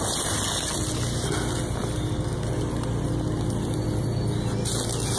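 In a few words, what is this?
leaf rustling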